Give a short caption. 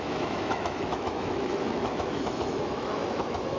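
Seibu 6000 series electric train pulling into a station: wheels clattering over points and rail joints, with the VVVF inverter traction-motor whine falling in pitch as the train brakes for its stop.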